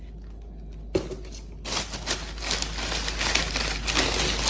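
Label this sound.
plastic bag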